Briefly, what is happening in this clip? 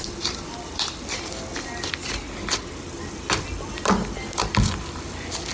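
Homemade slime being squeezed in the hands and pressed flat against a tabletop: scattered soft clicks and squishes.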